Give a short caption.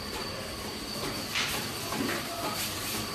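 Open restaurant kitchen noise: a steady low hum of equipment and ventilation, with scattered light clicks and clinks of kitchen work.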